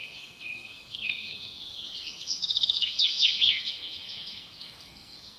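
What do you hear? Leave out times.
A songbird singing.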